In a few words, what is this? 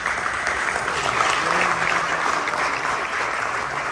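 applause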